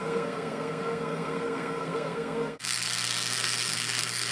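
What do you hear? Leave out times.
Flux-core wire-feed welder arc crackling and sizzling steadily on steel.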